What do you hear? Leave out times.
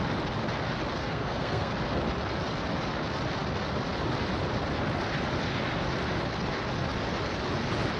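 Steady rushing noise of wind buffeting the microphone together with the road noise of a vehicle driving at speed.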